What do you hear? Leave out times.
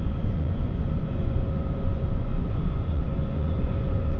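Forchbahn metre-gauge electric train running, heard from the driver's cab: a steady rumble of wheels on rails with the constant whine of the traction motors.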